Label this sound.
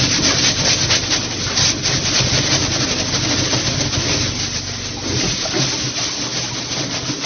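hay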